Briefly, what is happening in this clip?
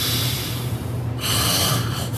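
A man asleep on his side, snoring.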